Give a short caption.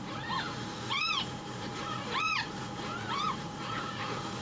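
Baby kitten mewing.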